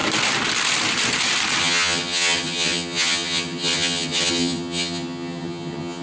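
Stiff waterproof paper bowl liner for an Incinolet incinerating toilet rustling and crinkling as it is pushed into the steel bowl. The crinkling dies down about four and a half seconds in.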